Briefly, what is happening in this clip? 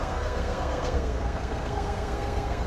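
Kubota M7040 tractor's four-cylinder turbo diesel running as it drives along, with a steady turbo whistle.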